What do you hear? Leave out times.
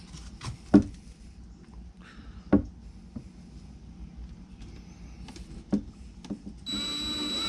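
Cordless drill with a quarter-inch bit boring through a boat console.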